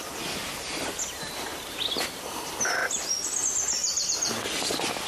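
Birds calling in the bush: a few short high chirps, and past the middle a rapid run of high notes lasting about a second, over a low outdoor background with scattered faint clicks and rustles.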